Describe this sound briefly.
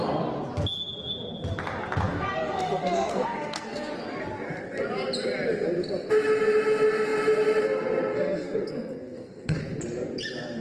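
Basketball game in an echoing sports hall: players' shouts and the ball bouncing.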